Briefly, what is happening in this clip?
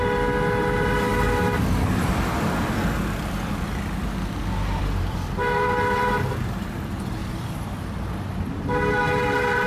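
Steady engine and road noise inside a car moving through city traffic, with a vehicle horn honking.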